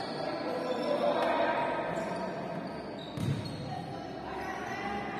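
Indistinct shouting from players and spectators in a large sports hall, with a futsal ball thudding once off a foot or the floor about three seconds in.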